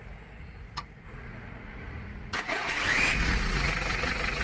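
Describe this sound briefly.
Mitsubishi L300 four-cylinder diesel engine running after a rocker arm shaft replacement, valve adjustment and nozzle resetting, which the mechanic calls very crisp and smooth.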